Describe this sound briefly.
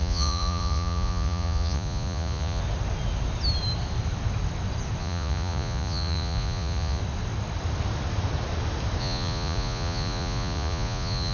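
Outdoor nature ambience.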